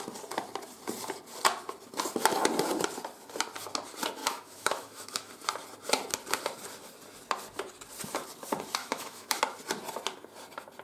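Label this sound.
paper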